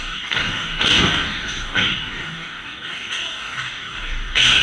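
Ice hockey play around the net: skates scraping on the ice and a series of sharp knocks and clacks from sticks and the puck, the loudest about a second in and near the end.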